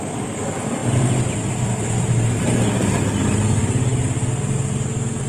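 A low, steady engine hum comes in about half a second in and holds, over a faint, steady high-pitched hiss.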